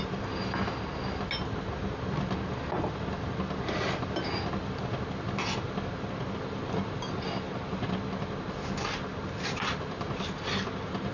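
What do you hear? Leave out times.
Kitchen knife cutting tomatoes into wedges on a wooden cutting board: irregular sharp knocks of the blade meeting the board, mixed with clinks of ceramic as the wedges go onto a plate, a few of them much louder. A faint steady hum runs underneath.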